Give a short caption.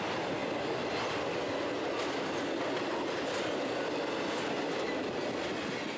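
Freight cars of a fast Norfolk Southern intermodal train, loaded with truck trailers, passing close: a loud, steady rumble of steel wheels on rail, with a few sharp clicks from the wheels over the track.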